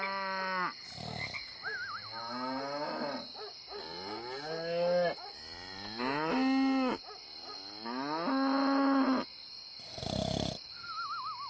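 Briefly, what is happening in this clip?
Cattle mooing.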